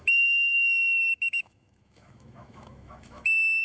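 Hand whistle blown at a steady high pitch in the feeding signal: one long blast followed by two short ones, then another long blast begins near the end. The pattern is a mealtime call that tells the dogs their owner is coming with food.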